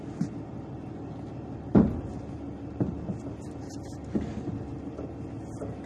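Several knocks and thumps from items being moved around on a truck bed, the loudest about one and a half seconds in, over a steady low hum.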